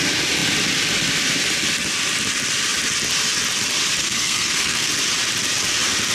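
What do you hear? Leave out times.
TOMIX N-gauge JR 185-0 series model electric train, 15 cars, running on curved track.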